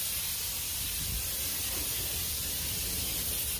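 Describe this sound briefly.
Compressed-air spray gun with a siphon cup hissing steadily as it sprays wood finish.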